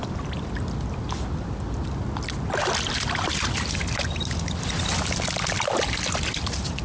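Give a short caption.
A West Highland White Terrier's paws sloshing and splashing in shallow lake water as it wades and steps out onto the muddy bank.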